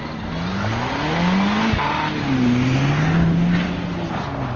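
Volvo V60 T6's 2-litre turbocharged and supercharged four-cylinder engine revving hard, its pitch rising and falling, over a loud rush of tyres spinning and throwing snow as the car slides.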